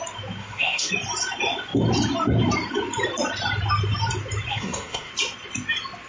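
Handling noise from a taken-apart LED TV panel: scattered light clicks and ticks of plastic sheets and the metal frame being moved, with two knocks about one and a half seconds in.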